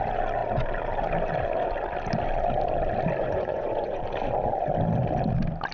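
Muffled underwater noise heard through a GoPro's waterproof housing: a steady rushing hiss with scattered low knocks. About five and a half seconds in, the camera breaks the water's surface, the hiss drops away and there are a few sharp splashes.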